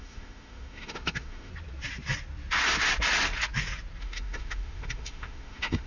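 Loose Lego bricks rattling as a hand rummages through them in a plastic storage tub, a clatter of small plastic pieces lasting about a second just after the middle, with scattered light clicks of bricks being handled before and after.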